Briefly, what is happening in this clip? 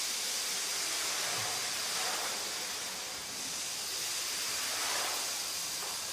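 Percussion ensemble playing a soundscape piece.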